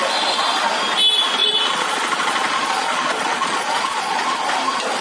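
Steady roar and sizzle of a gas-fired wok cooking fried rice, with two sharp metallic clangs of a ladle striking the wok, a little before and at about one and a half seconds in.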